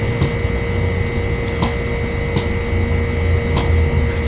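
A handful of faint, sharp clicks, irregularly about a second apart, made while handwriting is added to an on-screen slide, over a low steady electrical hum.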